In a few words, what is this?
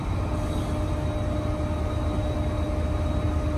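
diesel locomotive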